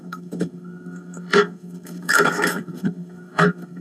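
Glass jar and its lid handled and set down on a hard surface: a few sharp knocks and clinks about a second apart, with a longer scraping clatter about halfway through.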